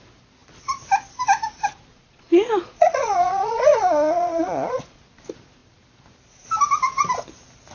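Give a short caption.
A puppy whining: short high whimpers.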